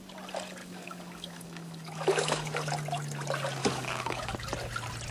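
Lake water splashing, trickling and dripping as a wet person hauls herself out onto a wooden dock, getting louder about two seconds in. A low hum slowly falls in pitch underneath.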